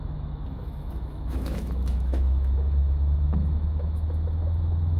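A low, steady engine-like rumble that swells about one and a half seconds in and then holds, with a few faint clicks around the time it swells.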